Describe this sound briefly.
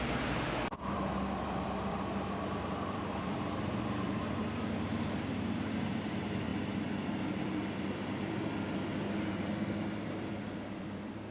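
Heavy trucks passing on a wet highway: diesel engines running under a steady hiss of tyres and road noise.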